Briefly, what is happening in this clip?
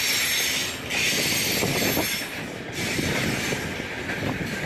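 Container freight train rolling past, its loaded wagons rumbling over the rails.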